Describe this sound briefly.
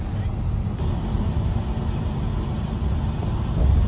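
Steady low rumble of a car driving along a road, heard from inside the cabin, with tyre and road noise above it.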